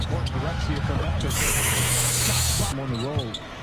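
Basketball game broadcast audio playing faintly: a commentator's voice over arena crowd noise, with the crowd swelling for about a second and a half in the middle.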